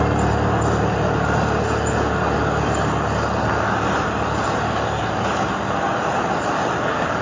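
Short, high chip notes from a hummingbird, repeated about once or twice a second, over a steady hum of distant traffic.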